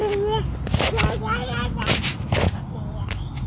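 Two short, wordless, high-pitched voice sounds, with several sharp knocks and clicks from the phone being handled close to the microphone.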